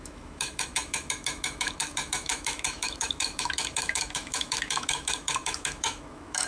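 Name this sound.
chopsticks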